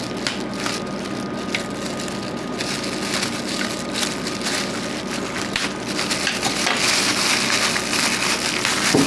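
Plastic wrapping and packing tape crinkling and rustling as a pocket knife cuts through the tape, with a few sharp clicks. The crinkling gets louder in the last few seconds as the plastic bag is pulled open.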